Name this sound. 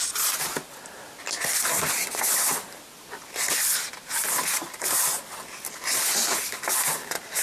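book pages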